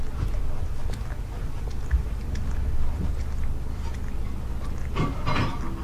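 A cat grooming another cat's head with its tongue: soft, wet licking clicks, with two louder short pitched sounds near the end.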